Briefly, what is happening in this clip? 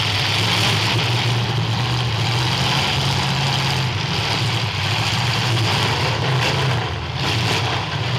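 Several demolition-derby cars' V8 engines running and revving loudly together, with a few short knocks from cars hitting each other.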